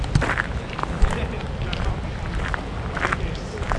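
Footsteps on a gravel path, with wind rumbling on the microphone and faint voices in the background.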